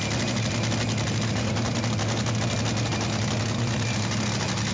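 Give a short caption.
Top fuel dragster's supercharged, nitromethane-burning Hemi V8 idling, very loud and steady with a deep, even beat and no revving.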